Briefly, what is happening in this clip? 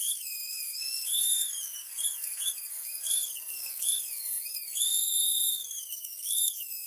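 High-speed rotary tool with a cutoff wheel grinding into a pinned AR-15 muzzle brake. Its high whine dips and recovers in pitch again and again as the disc bites into the metal.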